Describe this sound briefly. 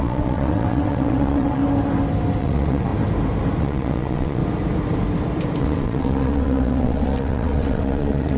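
2011 Mercedes-Benz O530 Citaro Facelift city bus heard from inside the passenger cabin while under way: the diesel engine runs steadily, its note stepping lower and rising again several times, with scattered small clicks and rattles.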